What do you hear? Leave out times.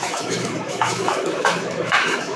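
Cardboard box insert and thin paper wrap handled and peeled apart.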